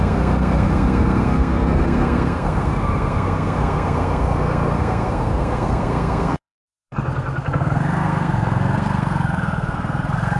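Single-cylinder engine of a Hero Splendor motorcycle running steadily while riding. The sound cuts out completely for about half a second roughly two-thirds of the way through, then the engine sound carries on.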